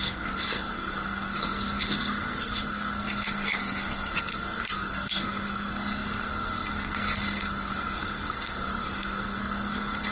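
Small clicks and scratches of a plastic model gondola frame and its wired bulb sockets being handled, with two sharp clicks about four and a half seconds in, over a faint steady hum.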